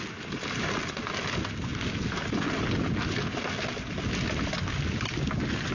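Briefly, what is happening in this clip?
Full black rubbish bags of dumped waste being handled and heaved onto a small pickup truck's load bed: plastic rustling with scattered sharp clinks and knocks of hard objects inside.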